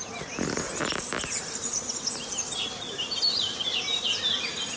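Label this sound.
insect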